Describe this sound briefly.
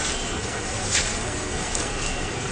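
Raw chicken strips being squeezed and turned by hand in a marinade in a steel bowl, with a few soft wet squelches over a steady low rumble.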